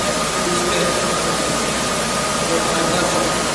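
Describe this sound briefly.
Steady hiss of room noise with a thin, even tone running through it, and a faint distant voice, such as an audience member speaking away from the microphone.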